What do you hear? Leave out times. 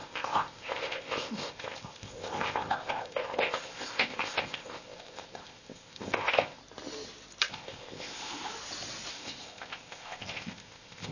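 A dog eating dry kibble from a plastic slow-feeder bowl, its muzzle working the food out between the raised knobs: irregular crunching and clicking of kibble against the plastic, in quick uneven bursts.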